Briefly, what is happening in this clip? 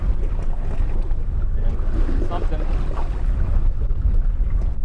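Wind buffeting the microphone on an open boat at sea: a loud, steady low rumble, with faint snatches of voices under it.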